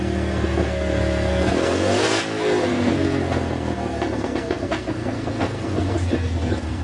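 Citroën 2CV cross car's air-cooled flat-twin engine running, revved up once about one and a half seconds in and dropping back, then running on with scattered knocks over it.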